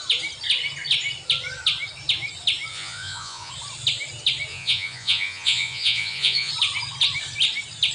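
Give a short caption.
Outdoor birds and insects chirping.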